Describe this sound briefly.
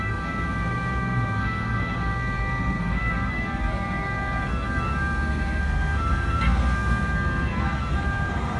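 Ambulance siren sounding continuously in a two-tone pattern, switching between steady pitches, over low city traffic rumble.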